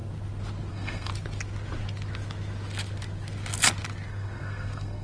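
Baby sucking and mouthing on its fist: scattered soft wet clicks, with one louder click a little before four seconds in, over a steady low hum.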